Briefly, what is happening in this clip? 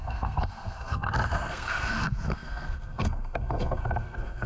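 Water sounds picked up by a camera underwater on a night spearfishing dive: a steady low rumble with scattered clicks and knocks.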